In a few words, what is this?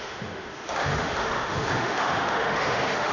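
table tennis ball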